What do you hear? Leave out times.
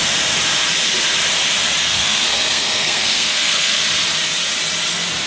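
Canister vacuum cleaner running, its suction hissing steadily with a thin steady whine beneath.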